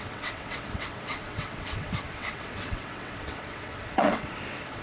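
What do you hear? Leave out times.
Hand-pumped oil sprayer misting oil onto a hot plancha.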